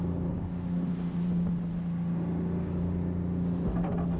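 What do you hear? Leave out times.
Sportfishing boat's engine running steadily, a constant low drone over a steady hiss of wind and water.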